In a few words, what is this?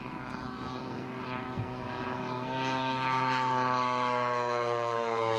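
model airplane engine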